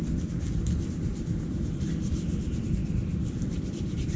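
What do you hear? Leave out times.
Hands rubbing together with alcohol-based hand rub, faint soft swishing friction over a steady low background rumble.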